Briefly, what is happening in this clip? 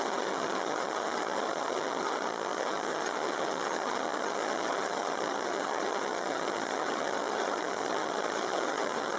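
River water rushing over rocks and riffles: a steady, even rush of moving water with no breaks.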